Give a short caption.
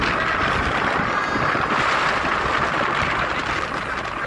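Wind buffeting the microphone of a moving motorcycle, over the steady run of its engine.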